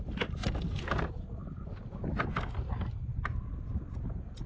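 Wind rumbling on the microphone out on open water, with a scatter of short, sharp knocks and clicks from gear being handled aboard a fishing kayak.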